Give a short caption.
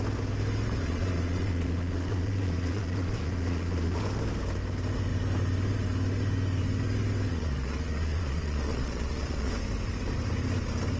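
Yamaha Ténéré 700's parallel-twin engine running as the motorcycle is ridden along a dirt trail, its note holding steady for stretches and changing pitch a couple of times with throttle and speed.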